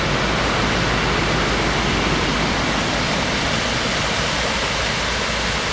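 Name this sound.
rain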